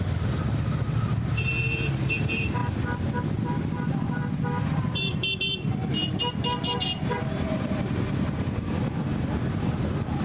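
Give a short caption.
Many motorcycle engines running together as a long column of motorcycles rides slowly past.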